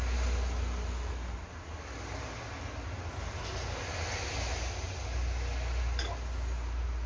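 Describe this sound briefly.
Steady low rumble of vehicle noise.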